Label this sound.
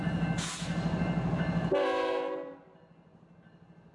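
train horn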